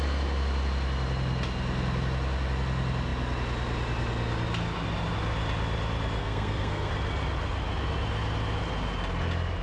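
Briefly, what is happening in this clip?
A Peterbilt 379's CAT C15 diesel engine running at low, steady revs as the truck reverses.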